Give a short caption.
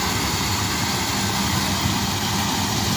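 Water rushing over a small concrete canal weir.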